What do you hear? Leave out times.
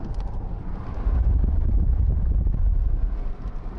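Rain pelting the windshield and body of a vehicle, heard from inside the cabin as many scattered sharp drop hits over a heavy low rumble of storm wind and the vehicle.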